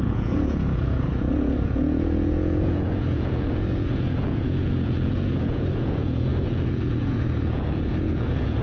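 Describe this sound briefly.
GasGas enduro dirt bike engine running while being ridden, its pitch rising and falling with the throttle.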